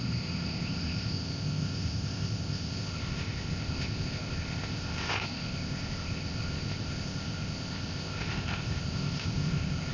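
Steady high-pitched insect drone, like crickets, over a low background hum, with a single sharp click about halfway through and a fainter one near the end.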